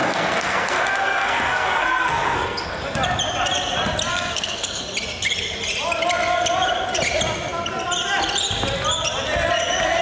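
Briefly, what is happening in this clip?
Basketball game in a gymnasium: the ball dribbling on the hardwood court, mixed with players' and bench shouts that echo in the large hall.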